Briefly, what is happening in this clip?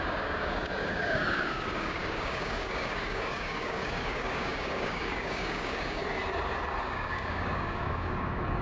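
Amtrak Regional passenger train, hauled by an ACS-64 electric locomotive, passing at speed.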